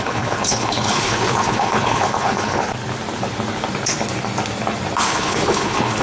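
Sprouted green gram vadas deep-frying in hot oil in a kadai: a steady bubbling, crackling sizzle as the batter patties go in, with a few sharp pops.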